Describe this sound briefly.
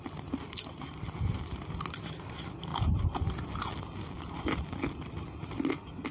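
Close-miked wet chewing and mouth smacking of mouthfuls of chicken curry and khichuri, with irregular sharp clicks and a few louder low thumps, and wet squelching of fingers gathering rice and gravy on the plate.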